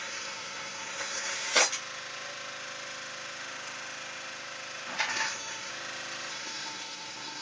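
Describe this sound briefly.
Steady hum of a small engine running.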